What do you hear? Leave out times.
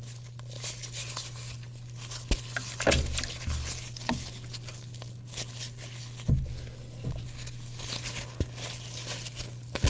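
Water-soaked gym chalk being crumbled and crushed: wet crackling and squishing, with a few louder crunches along the way. A steady low hum runs underneath.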